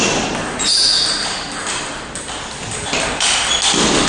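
Celluloid-plastic table tennis ball clicking off the paddles and the table during a serve and rally, a few sharp ticks spaced irregularly. A heavier thump comes about four seconds in.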